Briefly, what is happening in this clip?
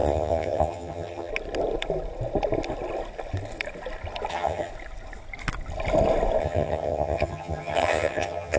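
Water moving around a submerged camera: muffled sloshing and gurgling.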